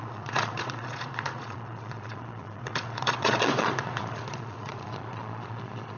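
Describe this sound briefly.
Rustling and crinkling of a mail package being opened by hand.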